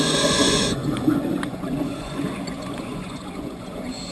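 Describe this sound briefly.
Scuba diver breathing through a regulator underwater.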